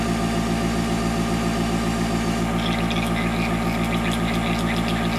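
Airbrush compressor running with a steady, pulsing motor hum. From about three seconds in, the hiss of air spraying through the airbrush joins it.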